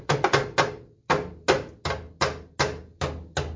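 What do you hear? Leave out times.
Hammer blows on the rusty sheet-metal flange of a car's inner wing. A few single blows come first.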